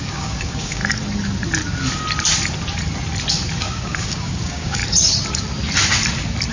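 Long-tailed macaque chewing food close up, with irregular crunching clicks and crackles.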